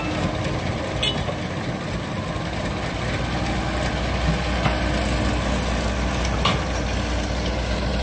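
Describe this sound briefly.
Diesel engines of a mini excavator and a dump truck running steadily, with scattered sharp knocks and clanks from the machines and the earth they are loading.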